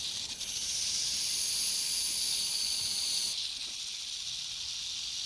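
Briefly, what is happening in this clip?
Snakes hissing: a continuous, layered hiss.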